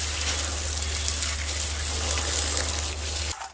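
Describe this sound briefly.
Water running from a wall tap and splashing into a plastic tub of fresh spinach and fenugreek leaves as they are rinsed by hand.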